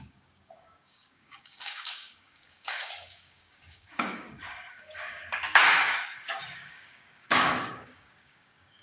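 Laminate sheet being handled and worked on a tiled floor: a run of about five separate scraping, slapping noises, the loudest about five and a half seconds in, with a sharp slap near the end.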